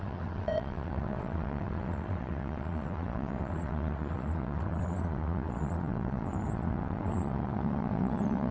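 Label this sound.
diesel locomotive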